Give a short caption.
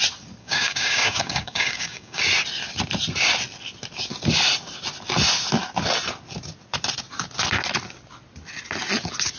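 Soft rustling of a paper sheet being handled.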